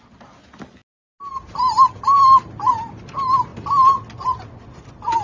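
Pembroke Welsh corgi puppy making a run of short, whiny yips, each wavering in pitch, about two a second, starting about a second in; faint clicks before that.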